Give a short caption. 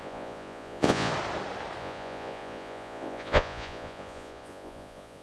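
Aerial firework shells bursting overhead, each bang trailing off in echo.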